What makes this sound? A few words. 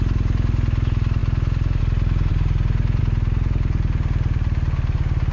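motorcycle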